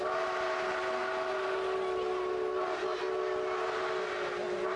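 Steam locomotive whistle blowing one long blast of several notes at once, lasting about five seconds. It starts just after a brief gap following an earlier blast.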